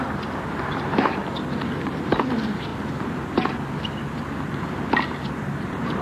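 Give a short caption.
Tennis ball struck back and forth in a baseline rally.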